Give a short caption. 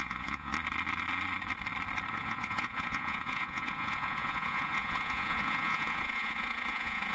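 Open-wheel formula race car's engine running hard on track, heard from an onboard camera by the driver's helmet with a constant rushing noise.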